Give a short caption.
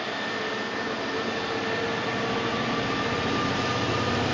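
Class 66 diesel-electric locomotive (EMD two-stroke V12) approaching.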